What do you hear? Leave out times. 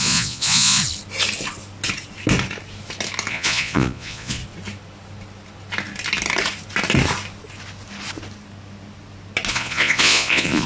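Crumpled aluminium-foil ball crinkling in repeated short bursts as a kitten bats it about, with sharp taps and clicks as the ball and paws strike the wooden parquet floor.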